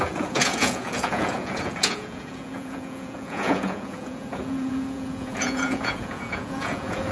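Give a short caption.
A Komatsu excavator's hydraulic breaker hammer pounds and cracks rock, with rapid, irregular sharp impacts and crunching stone.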